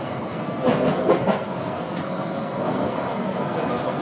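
G:Link light-rail tram running along its track, heard from the driver's cab: a steady rumble of wheels on rail, with a few sharp knocks and clicks about a second in.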